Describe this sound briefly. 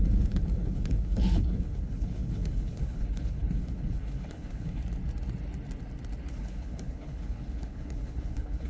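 A steady low hum inside a parked car.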